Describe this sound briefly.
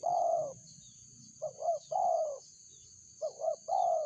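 Spotted dove cooing.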